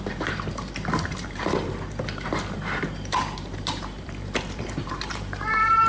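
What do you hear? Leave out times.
A dog in a plastic cone eating from a metal bowl, with many small clicks and knocks of muzzle, cone and bowl. Five short, high whimpers come through it.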